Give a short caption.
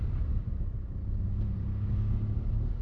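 Wind buffeting the microphone over a BMW F800GT motorcycle's parallel-twin engine running on the move.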